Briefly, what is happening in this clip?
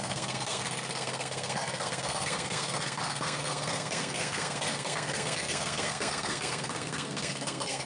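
A long string of firecrackers going off in a rapid, unbroken crackle of bangs, with an engine running underneath.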